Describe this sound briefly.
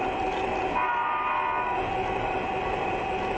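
Model train running on a layout: a steady motor whine over the rumble of wheels on the track.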